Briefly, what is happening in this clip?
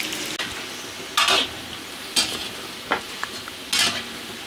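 Dough balls deep-frying in hot oil in an iron wok, the oil sizzling, with a few sharp clicks of a metal ladle stirring them against the pan.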